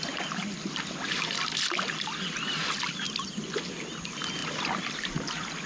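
Water splashing and dripping in small plinks and trickles, with one louder splash about one and a half seconds in.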